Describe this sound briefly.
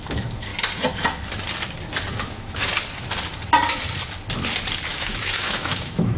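A stack of disposable cups being unwrapped from its plastic sleeve and slotted into a vending machine's cup column: a dense run of crinkling and light clattering clicks.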